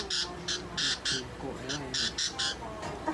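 Budgerigar held in the hand giving a rapid, irregular series of short harsh squawks, about three a second, with fainter warbling chatter between them.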